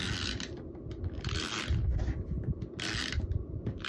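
Three strokes of a Tombow Mono Permanent adhesive tape runner laying adhesive on the back of a paper piece, each a short mechanical rattle of about half a second.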